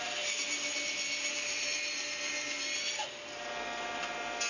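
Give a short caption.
Woodworking machines cutting wood: the Kity 636 combination planer planing a board.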